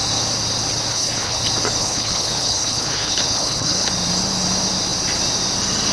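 Steady high-pitched drone of an insect chorus, with a few faint clicks.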